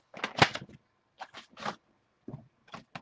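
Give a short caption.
Foil wrapper of a '13 Finest baseball card pack being torn open and crinkled by hand, in irregular crackling bursts.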